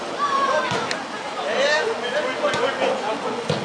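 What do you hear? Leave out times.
Several voices talking and calling, with a few sharp knocks scattered through.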